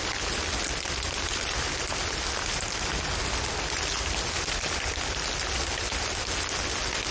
Drops of rain in a silent forest by night. Loud drops are falling on a soil of fallen wet leaves.
France, jan 2023
Recorded with schoeps AB ORTF
recorded on Sounddevice mixpre6